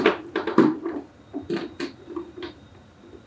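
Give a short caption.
Hands working plastic water-purifier tubing and push-fit fittings: a string of irregular light clicks, taps and rustles.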